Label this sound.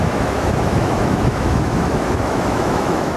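river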